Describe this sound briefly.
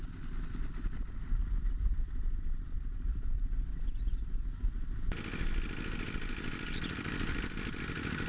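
Small single-cylinder diesel engines of two-wheel hand tractors running steadily with a clatter as they haul trailers of rice sacks.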